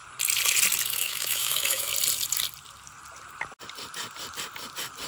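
Running water for about two seconds, starting about half a second in and stopping abruptly, followed by faint scattered clicks.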